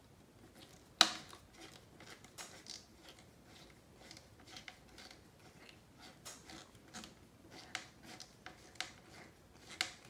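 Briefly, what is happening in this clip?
Small hex driver turning a long screw by hand into the plastic front bulkhead of an RC buggy chassis: a run of light, irregular clicks and scrapes.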